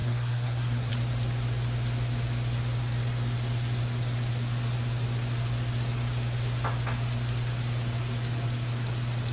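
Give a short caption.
Diced onions and butter sizzling gently in a nonstick frying pan over a steady low hum.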